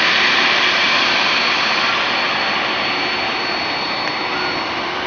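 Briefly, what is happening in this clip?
Boeing 767-300ER jet engines at taxi power as the airliner turns onto the runway: a steady rushing noise with a high whine, fading slowly.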